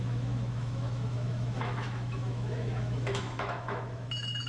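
Metal cooking utensils clanking and scraping against a cooktop, with a few sharp clanks and, near the end, a quick ringing rattle of metal on metal. A steady low hum runs underneath.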